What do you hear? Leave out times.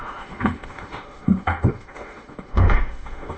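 Dogs moving about, with their feet clicking and scuffling, mixed with rustling and handling knocks.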